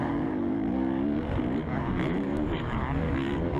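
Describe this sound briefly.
Motocross dirt bike engine revving hard under race acceleration, its pitch climbing and dropping again and again as it works through the gears, with other dirt bikes running close by.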